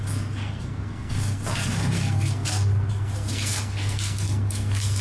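Kitchen handling noise during food preparation: a run of irregular scratchy rustles starting about a second in, over a steady low hum.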